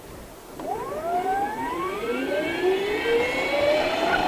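Scale RC Chinook tandem-rotor helicopter spooling up for start: about half a second in, a whine with several overtones begins and climbs in pitch, easing off into a steadier tone as the two rotors begin to turn.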